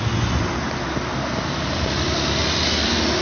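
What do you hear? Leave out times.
Class 37 diesel locomotive's English Electric V12 engine approaching from a distance, its drone slowly growing louder over a steady background of road traffic and outdoor noise.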